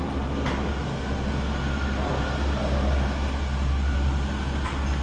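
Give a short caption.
Doppelmayr detachable chairlift terminal machinery running: a steady low hum with scattered clicks and rattles as the chair moves through the station.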